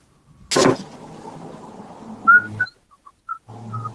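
A sharp knock on an open video-call microphone about a second in, then faint room noise that cuts in and out, with a few short high chirps.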